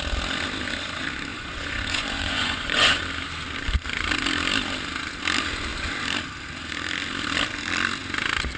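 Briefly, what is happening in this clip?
Off-road dirt bike engine running under way over rough trail, heard from on board the bike, with frequent knocks and rattles from the bumps.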